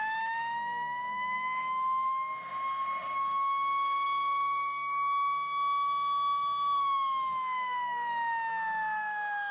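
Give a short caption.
Several sirens on passing antique fire engines and an old ambulance sound at once.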